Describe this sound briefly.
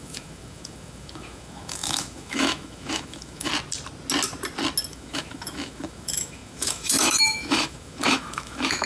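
Eating at a table: metal chopsticks clicking irregularly against plates and bowls, mixed with crunching bites.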